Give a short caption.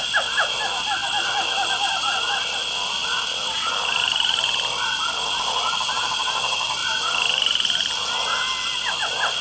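A frog and insect chorus.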